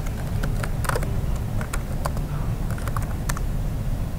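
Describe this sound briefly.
Typing on a computer keyboard.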